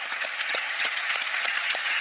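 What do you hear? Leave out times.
A large audience applauding in a hall.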